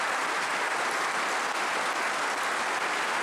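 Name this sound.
audience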